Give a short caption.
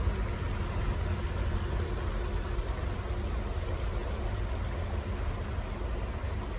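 Two EMD SW1500 diesel switcher locomotives rumbling low as the train moves away, the sound fading steadily, over the steady flow of a shallow river over rocks.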